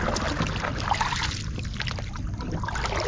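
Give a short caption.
A plastic fishing kayak being paddled.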